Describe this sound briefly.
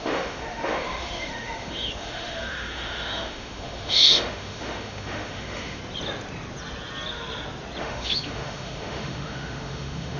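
Birds calling and chirping at intervals over rural outdoor background noise.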